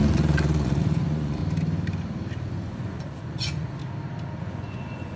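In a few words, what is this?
coil winder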